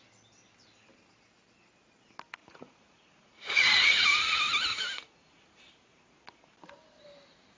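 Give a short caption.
Paper crinkling and rustling in the hands.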